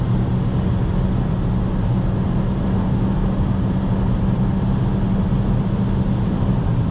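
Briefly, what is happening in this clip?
Cabin noise of a Cupra Formentor 1.5 TSI cruising at motorway speed: a steady low drone from the turbocharged four-cylinder petrol engine under tyre and wind noise.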